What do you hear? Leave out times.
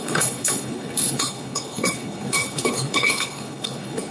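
A metal spoon and fork clink and scrape against a ceramic plate of fried rice as someone eats. The clicks come in irregular clusters over a steady low hum.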